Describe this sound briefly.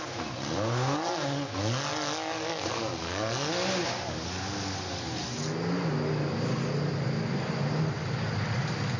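Rock bouncer buggy engines revving hard as the buggies climb a rocky hill, the pitch swinging up and down over and over.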